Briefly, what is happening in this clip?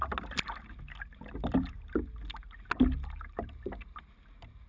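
Kitesurfing board and water heard on a camera mounted close to the rider: irregular splashes and knocks of water against board and camera, with gusts of wind.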